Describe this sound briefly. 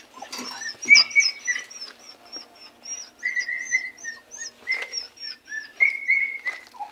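A puppy whimpering in high, thin whines and squeaks.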